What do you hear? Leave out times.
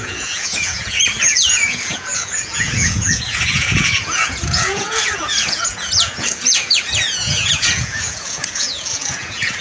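Many small birds chirping and twittering in trees, short high chirps overlapping one another.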